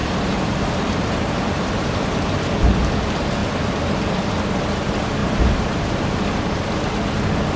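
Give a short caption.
Steady rain falling, an even hiss.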